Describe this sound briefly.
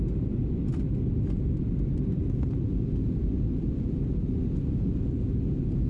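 Steady low rumble of a jet airliner's engines and airflow heard inside the passenger cabin on the night approach to landing, with a faint steady hum over it.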